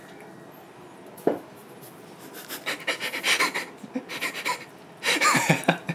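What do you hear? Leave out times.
A cat chewing and smacking on a piece of raw tuna sushi in quick, irregular bursts.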